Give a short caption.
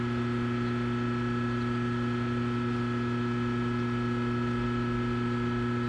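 Phase converter running with a steady electrical hum.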